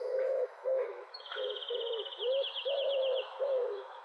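Birds calling: a run of short, low hooting calls about twice a second, with a high, fast trill running over them.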